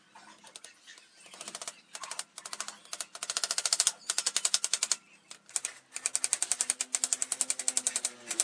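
Hand saw cutting a thin wooden strip: a run of short back-and-forth strokes, each a fast rattle of the teeth biting the wood, with brief pauses between the strokes.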